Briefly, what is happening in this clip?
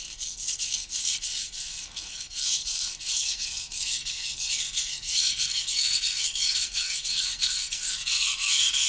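Steel knife blade being stroked back and forth on a Naniwa Professional 600 grit whetstone, a steady gritty rasping of repeated strokes.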